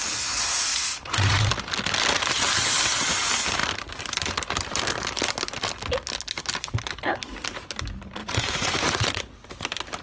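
Breath blown hard through a small plastic straw into a toy's packaging: two long steady blows of about two seconds each at the start and a shorter one near the end, with plastic packaging crinkling in between.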